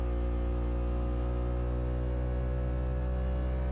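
Yamaha Wolverine RMAX 1000's parallel-twin engine at full throttle in a timed acceleration run, running on a performance tune and performance muffler. Its pitch holds steady at high revs while the CVT belt drive shifts up.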